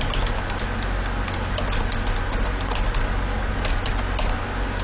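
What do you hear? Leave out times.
Computer keyboard keys clicking irregularly as a command is typed, over a steady low hum.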